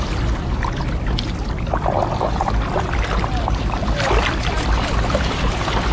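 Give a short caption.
Wind rumbling on the microphone over water splashing and lapping as a stand-up paddleboard is paddled, with a short splash at each stroke.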